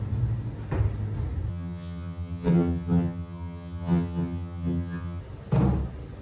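Kitchen cupboard doors and storage containers being opened, shut and set down: a string of separate knocks and clunks, the loudest about two and a half seconds in and near the end.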